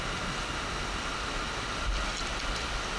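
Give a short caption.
Steady rush of a shallow, rocky river running over riffles, with low wind rumble on the microphone.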